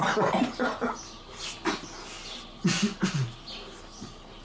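Short wordless vocal sounds that rise and fall in pitch, in two spells: one at the start and one about three seconds in. A faint steady hum runs beneath them.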